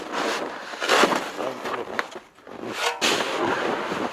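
Snow shovel scraping and pushing snow off a roof in several separate strokes, each a short rough scrape.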